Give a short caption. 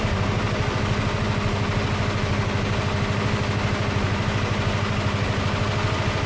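Fire truck's diesel engine running steadily.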